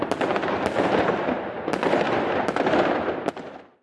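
Fireworks crackling, with about five sharp louder pops scattered through, then fading out near the end.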